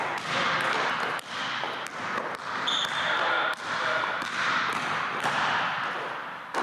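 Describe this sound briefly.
A basketball bouncing on an indoor gym court in a one-on-one game: repeated sharp thuds that echo in the large hall, with short high sneaker squeaks a few times.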